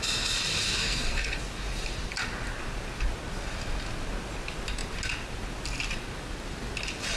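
Scattered sharp clicks and short rustles from a player moving with gear, with two louder ticks about two and a half and five and a half seconds in.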